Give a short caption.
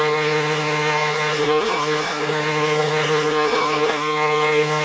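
CNC flatbed cutting machine running as its tool head cuts a vinyl coil mat: a steady hum at one unchanging pitch, with a few faint clicks.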